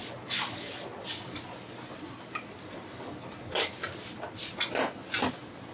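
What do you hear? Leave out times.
Metal ladle clanking against a wok and pans while fried rice is cooked: scattered sharp clanks.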